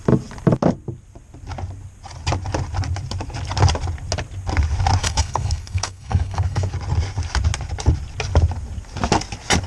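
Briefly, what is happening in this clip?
A steady low hum with a single click.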